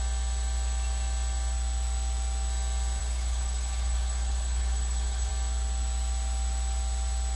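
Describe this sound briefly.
Steady electrical hum and hiss with a high thin whine, unchanging throughout; no other sound stands out.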